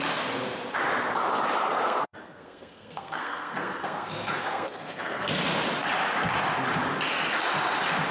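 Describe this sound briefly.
Table tennis rally: the ball clicking back and forth off the rackets and the table.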